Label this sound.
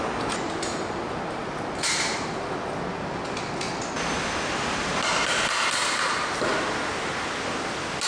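hammer and chisel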